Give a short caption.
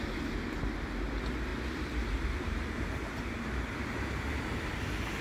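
Steady low rumble and running noise of KVB light-rail trams moving through a street-level stop, mixed with city traffic noise.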